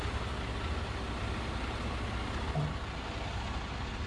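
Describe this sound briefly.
Concrete mixer truck's diesel engine running steadily, a low rumble with a noisy wash over it. The sound starts suddenly at a cut.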